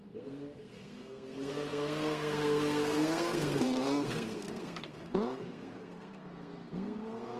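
BMW E30 rallycross car's engine revving hard as it passes close: the note climbs and is loudest about three seconds in, with a hiss of tyres on loose dirt, then drops. About five and a half seconds in comes a short, sharp rev, and then a steadier, quieter engine note.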